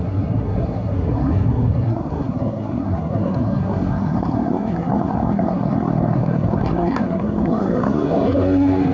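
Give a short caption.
Motor engines hum steadily.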